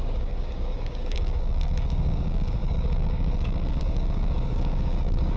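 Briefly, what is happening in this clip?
Motorcycle engine running while riding along a street, with loud wind rumble on the microphone.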